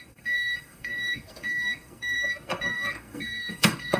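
Battery-backup UPS beeping its on-battery alarm: short, high beeps a little under two a second, the sign that the unit has lost mains power and is running on its battery. A sharp knock about three and a half seconds in is the loudest single sound.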